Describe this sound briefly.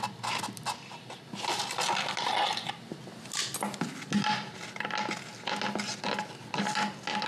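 A plastic soda bottle handled and worked with pliers while a metal valve fitting is tightened into its side.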